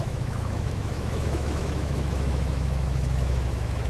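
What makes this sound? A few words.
waves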